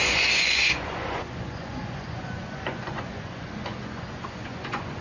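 Aerosol spray can hissing in one burst of about a second as lubricant is sprayed through its straw into the motorcycle's swing arm pivot. This is followed by a few faint clicks and rubbing as the pivot spindle is worked by hand.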